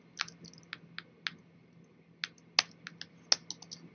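Computer keyboard keystrokes and clicks, irregular and sharp, with a short pause about halfway through.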